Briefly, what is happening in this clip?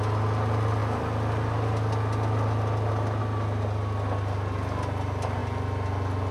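The engine of a small farm vehicle running steadily while driven slowly.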